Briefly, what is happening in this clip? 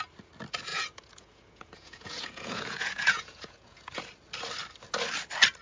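A metal implement scraping and clinking against a hard container in quick, irregular strokes with short pauses.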